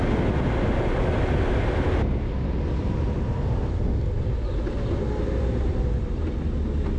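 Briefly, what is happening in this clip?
Wind rush and road noise from a motorcycle riding at road speed, with its engine running underneath.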